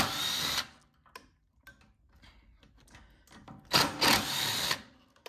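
A power driver running in two bursts of about a second each, some four seconds apart, backing out the two bolts that hold the ignition coil on, with light clicks between.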